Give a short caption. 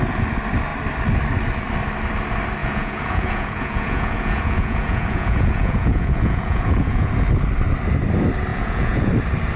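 Two diesel tractor engines, a Mahindra 275 and a Massey Ferguson, running hard and steady under heavy load in a tug of war, their rear tyres spinning and throwing dirt.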